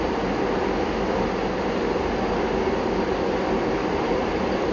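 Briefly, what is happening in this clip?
Steady room hum from an air conditioner, an even hiss over a low drone, unchanging throughout.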